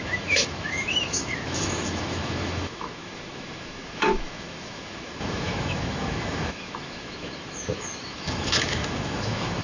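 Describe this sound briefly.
Hands preparing a curry in a clay cooking pot: scattered clicks, knocks and rustles as drumstick pods, onion, chilli and torn pandan leaves are handled and dropped in.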